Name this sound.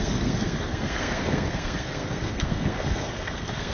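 ocean waves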